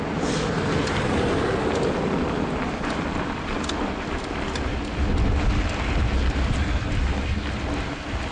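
Wind buffeting the microphone over steady rolling noise from a bicycle riding through snow, the buffeting gusting harder past the middle.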